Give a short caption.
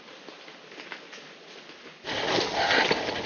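A quiet open-air background with a few faint short chirps.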